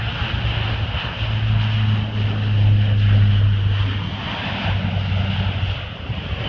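C-130 Hercules turboprop transport taking off and climbing past: a steady propeller drone with a low hum, loudest about two and a half seconds in and then fading as the plane climbs away.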